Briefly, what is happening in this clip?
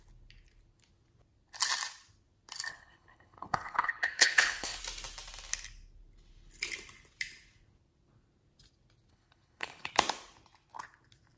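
Small plastic pots of beads, sprinkles and glitter being handled and tipped out onto a tray of slime: a series of short rattling, clattering bursts with quiet gaps between them.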